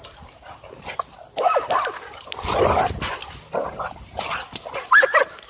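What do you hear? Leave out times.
Dogs play-wrestling, barking and yipping in repeated short bursts.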